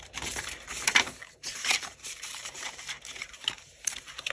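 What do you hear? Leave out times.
Frosted plastic cash envelopes and a paper tracker card crinkling and rustling as they are handled and flipped in an A6 ring binder, in irregular short rustles.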